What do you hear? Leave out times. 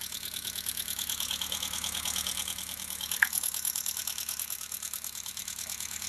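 VW Passat B3 1.8-litre RP four-cylinder petrol engine idling steadily, heard with the bonnet open, with a fast, even ticking over its running note.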